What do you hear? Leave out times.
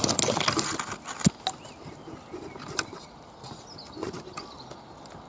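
Twigs and thorn-bush branches cracking, scraping and rustling against the camera as it pushes in among a magpie's stick nest.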